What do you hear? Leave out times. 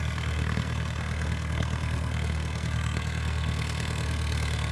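Piston engine of a de Havilland Tiger Moth biplane running steadily at low power as the aircraft taxis on grass.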